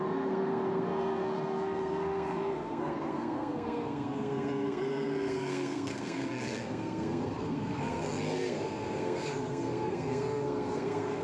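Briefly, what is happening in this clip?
Racing powerboat engines running at speed.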